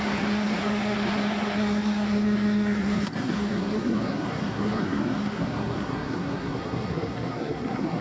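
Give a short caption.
200 kVA FG Wilson diesel generator set running steadily at constant speed: a steady mechanical hum with a strong low drone.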